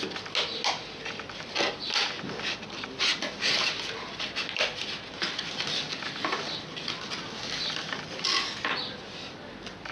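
Cardboard toy packaging being handled as small figures are pulled out of the box and its tray: scattered irregular taps, clicks and light scraping with soft rustling between.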